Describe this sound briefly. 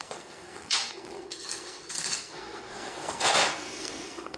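Cordless drill boring a dowel hole through a metal drywall profile into a pumice-block wall, run in plain drilling without hammer action.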